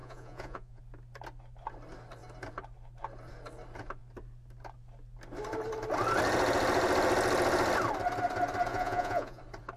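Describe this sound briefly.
Electric sewing machine stitching through a paper card, with faint scattered clicks between runs.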